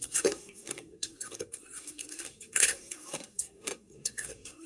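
A person chewing crispy fried pork up close, with irregular crunches; the sharpest come about half a second and about three seconds in.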